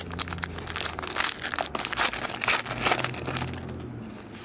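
Plastic packaging crinkling and crackling as trading cards are handled, in a dense run of crackles that thins out near the end.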